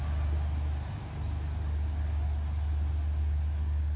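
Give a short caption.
State Railway of Thailand passenger train pulling out of the station, its carriages rolling past with a steady low rumble and a few clicks of wheels over rail joints.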